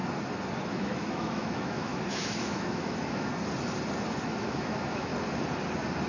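WAP-7 electric locomotive standing at the platform with its machinery running in a steady drone. A short burst of air hiss comes about two seconds in, and a fainter hiss follows about a second later.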